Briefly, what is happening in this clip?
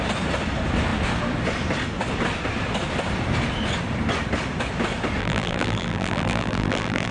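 Container freight train rolling past at close range.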